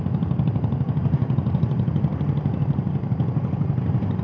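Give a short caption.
Passenger ship Kelud's engines running with a steady low throb as it pulls away from the quay, slowly fading.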